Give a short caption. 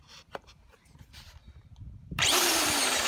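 A few light clicks of the trigger switch.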